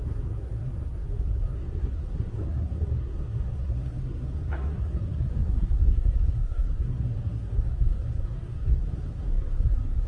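Wind buffeting the microphone, a low gusting rumble that swells in stronger gusts through the second half. One short, sharp higher sound cuts through about five seconds in.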